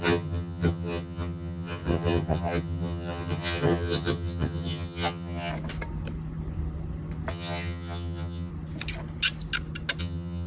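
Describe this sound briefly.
Scissors cutting a thin tuna can lid: irregular sharp snips and clicks of the blades through the metal, with scraps of the lid clinking and scraping on the table. A steady low hum runs underneath.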